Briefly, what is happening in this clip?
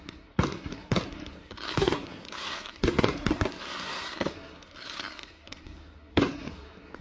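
Fireworks going off in rapid succession.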